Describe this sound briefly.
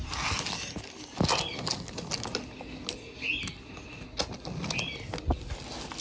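Handling noise close to the microphone: irregular clicks, taps and rubbing of a toy being moved about on a wooden floor.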